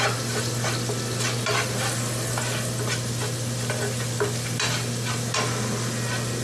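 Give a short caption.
Minced garlic sizzling in butter in a nonstick frying pan as it is stirred and browned, with several sharp clicks of the utensil against the pan.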